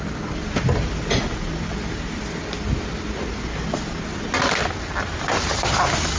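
A cloth wiping over a glass tabletop, with a couple of light knocks about half a second in, then a louder brushing rustle about four and a half seconds in and scattered rustling after it, over a low steady hum.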